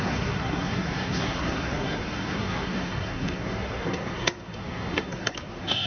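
Steady road-traffic noise with a faint murmur of voices. After about four and a half seconds the noise drops and a few sharp clicks and knocks follow.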